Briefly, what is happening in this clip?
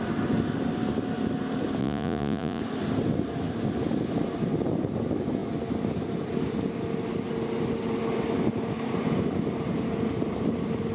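A pair of ALCo diesel-electric locomotives working together, their turbocharged diesel engines running with a steady heavy drone.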